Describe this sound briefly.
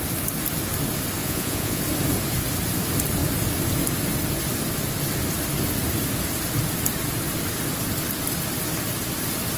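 Heavy rain pouring steadily in a thunderstorm, with scattered sharper ticks of individual drops.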